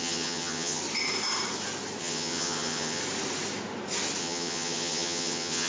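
Steady hiss of background noise, with brief handling noises about a second in.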